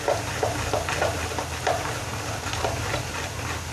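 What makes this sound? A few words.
clicks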